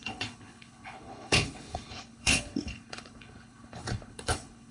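Handling noise from a circuit board in a sprung PCB holder being picked up and set down on a workbench mat: a few sharp knocks and small clatters, the loudest about a second and a half, two and a half and four and a half seconds in.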